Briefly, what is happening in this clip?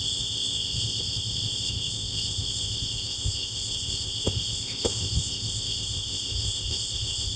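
Night insect chorus of crickets chirring steadily in a high, even band, with a low rumble underneath.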